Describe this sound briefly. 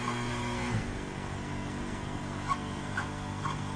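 Porsche GT4 race car's flat-six engine pulling hard at full throttle, heard from inside the cabin.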